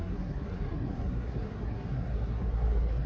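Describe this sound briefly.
Inside a Solaris Urbino 18 III articulated city bus under way, its DAF PR265U1 diesel engine runs steadily under a deep low rumble of road and tyre noise.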